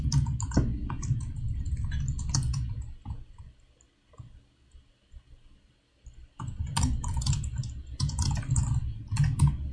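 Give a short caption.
Typing on a computer keyboard: runs of rapid key clicks with a low knock under them.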